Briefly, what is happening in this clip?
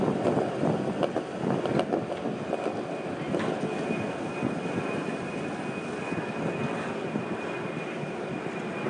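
Skateboard wheels rolling on smooth concrete during a long nose wheelie, with the board riding on its front wheels: a steady rolling rumble with occasional small clicks.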